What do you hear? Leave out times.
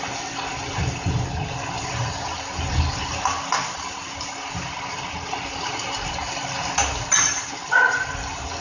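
Cauliflower and onion sizzling steadily in a non-stick wok, with a few sharp clinks and knocks of utensils.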